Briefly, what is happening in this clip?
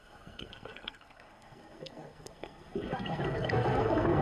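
Underwater sound heard through a camera housing.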